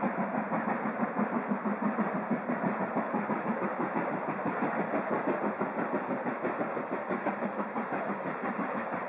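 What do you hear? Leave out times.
Steam locomotive working hard with a rapid, steady beat from its chimney exhaust, over the rumble of its train of coaches.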